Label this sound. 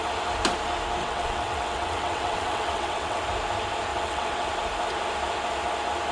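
machine noise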